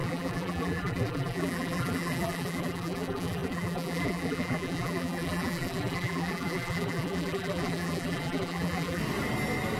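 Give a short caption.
Fire engine's diesel engine running steadily at the fire scene, a continuous low drone.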